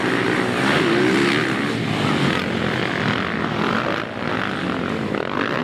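Several motocross dirt bikes revving hard as the pack accelerates past, their engine notes overlapping and rising and falling.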